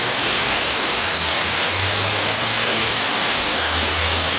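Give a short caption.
Small waterfall splashing down a rock face: a steady, even rush of falling water.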